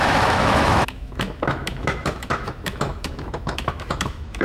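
An SUV driving past with a steady rush of road and engine noise that cuts off abruptly about a second in. Then light, irregular clicking, typing on a computer keyboard, a few keystrokes a second.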